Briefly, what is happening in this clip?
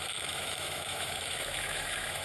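A boat's engine and propeller running, heard underwater through a camera submerged in the sea.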